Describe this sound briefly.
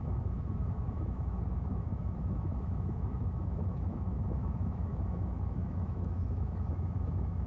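The SEA PASEO cruise ferry running steadily under way. Its engines make a low rumble, with a faint, steady, higher hum over it.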